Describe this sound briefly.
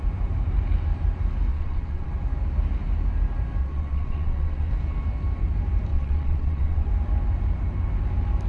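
Low, steady rumble of a 9,200 TEU container ship and its escorting tug passing close by at harbour speed, with faint steady machinery hum tones over it.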